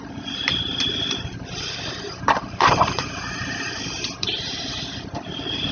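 Hands tearing mushrooms apart and dropping the pieces onto a plastic cutting board of chopped bok choy: a few light clicks and taps, the sharpest about two and a half seconds in, over a faint steady hiss. Near the end, soft rustling as the vegetables are gathered together by hand.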